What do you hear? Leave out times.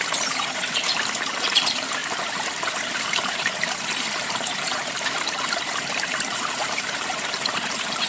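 Stream water trickling and running steadily, with short high bird chirps coming in small clusters several times.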